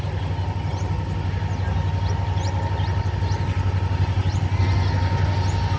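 WDG4 diesel-electric locomotive's two-stroke EMD 710 engine working as the freight train approaches: a low, throbbing rumble with a steady whine above it, slowly growing louder.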